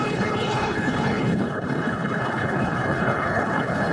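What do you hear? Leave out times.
Indian Railways WAP-5 electric locomotive sounding one long horn blast as it comes past.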